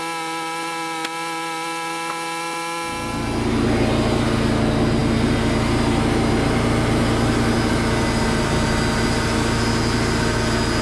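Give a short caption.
Sawmill running steadily.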